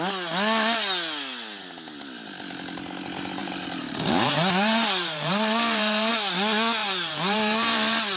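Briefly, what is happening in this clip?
Husqvarna 560 XP two-stroke chainsaw running at high revs while cutting through felled logs.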